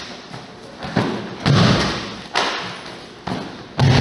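Judoka landing on a judo mat during a rolling throw: a run of dull thuds about a second apart as feet and bodies hit the mat. The heaviest thud comes a little before halfway.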